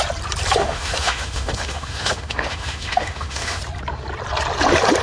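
Shallow river water splashing and dribbling around hands and a floating plastic basin, a run of small irregular splashes and drips, with a louder flurry of splashing near the end.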